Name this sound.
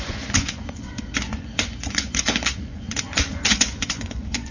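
campfire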